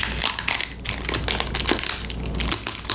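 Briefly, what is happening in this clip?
Thin clear plastic wrapper crinkling and crackling as it is worked by hand and pulled off a small plant pot: a long, irregular run of crackles.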